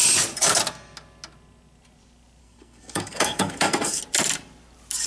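1965 Gottlieb Bank-A-Ball electromechanical pinball machine clattering through its start cycle: two bursts of rapid relay and switch clicking about three seconds apart, with a third starting near the end.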